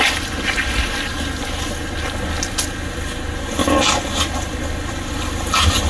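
An off-road vehicle's engine runs with a steady low rumble as the vehicle crawls slowly over a rock ledge. A few short knocks and scrapes break in now and then.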